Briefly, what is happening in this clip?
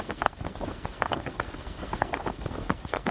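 Class 86 two-cylinder 2-8-2 tank steam locomotive with its train running past close by, as a loud, steady rushing noise with a low hum.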